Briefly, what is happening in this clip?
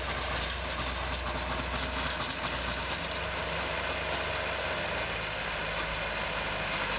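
Massey Ferguson tractor's diesel engine running steadily, with a strong low drone.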